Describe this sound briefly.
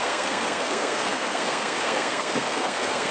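Fast mountain stream rushing over rocks in white-water rapids.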